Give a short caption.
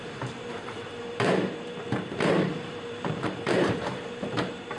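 The hinged plastic lid of a Nexus Shuttle waste bin being slammed open and shut in a vandalism test.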